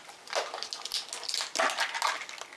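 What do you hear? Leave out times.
Handling noise of a plastic cartridge box being cut open with a knife and its bubble wrap packing crinkling.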